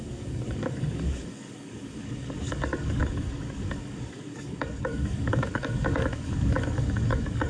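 Car tyres rolling over a rutted, icy slush-covered road: a steady low road rumble, with irregular crackling clicks of crunching ice that start about two and a half seconds in and grow denser.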